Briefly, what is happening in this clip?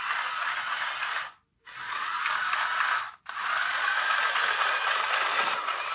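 Small yellow DC gearmotors of a 3D-printed tracked RC tank whining as it drives, with the plastic tracks and gears rattling. The pitch shifts a little, and it cuts out briefly several times as the motors stop and start.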